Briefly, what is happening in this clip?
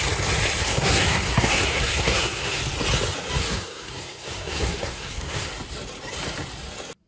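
Hand-cranked metal meat grinder crunching dry, crunchy sticks into crumbs: a continuous grinding and crackling.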